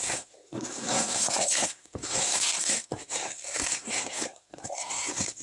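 Plastic bubble wrap around a boxed hand mixer crinkling and rustling in irregular bursts as it is handled, with short pauses between.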